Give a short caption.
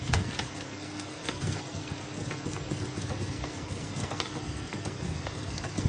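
Wire balloon whisk beating butter and icing sugar by hand in a glass bowl, creaming the mixture until fluffy. The wires make a fast, irregular patter of clicks against the glass.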